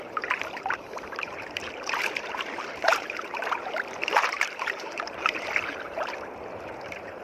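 Sea water splashing and lapping close by, a steady wash broken by many small irregular splashes.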